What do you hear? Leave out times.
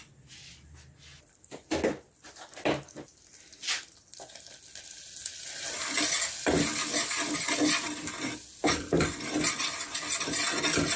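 A metal spoon clinks and scrapes against a stainless steel pot.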